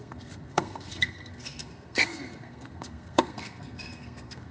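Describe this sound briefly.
Tennis rallies on a hard court: sharp racket-on-ball strikes going back and forth, with shoe squeaks.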